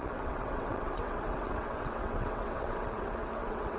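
Wind rushing over the microphone with road noise from a moving e-bike: a steady, even rush with a heavy low rumble.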